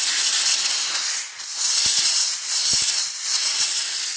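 Compressed-air blow gun blowing air through a round pleated air filter to clean the dust out of it: a loud, steady hiss that eases slightly about one and a half seconds in.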